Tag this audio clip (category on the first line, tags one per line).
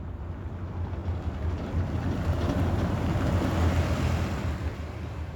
Sound effects > Vehicles
vehicle
transportation
bus